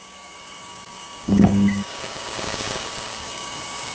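Electrical hum and hiss of a neon sign switching on, with a click and a short buzz about one and a half seconds in, then a steady hum that grows slightly louder.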